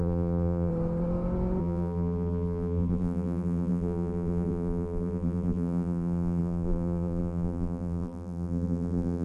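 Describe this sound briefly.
Benelli TNT 600i inline-four engine with an IXIL aftermarket exhaust, running under way. Its pitch rises and falls several times as the throttle and gears change.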